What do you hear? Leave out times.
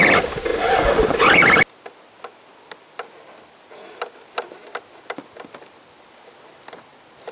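Electric RC crawler truck driving into a dirt bank.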